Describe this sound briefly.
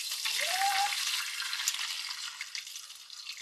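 Sorrel liquid poured from a stainless steel pot through a metal strainer into a large stainless steel bowl.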